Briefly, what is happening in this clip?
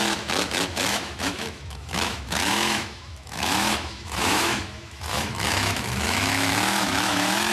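Monster truck engine revving hard in repeated bursts, its pitch rising and falling with each stab of the throttle.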